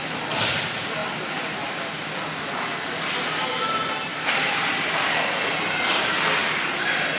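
Ice hockey play in an indoor rink: a steady arena hum with skates scraping the ice in a few short swells and occasional stick and puck thuds, under faint spectator chatter.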